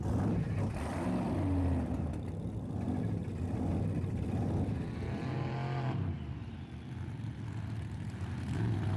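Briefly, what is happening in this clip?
Several monster truck engines revving hard, their pitch climbing and falling again and again as the trucks drive across the dirt.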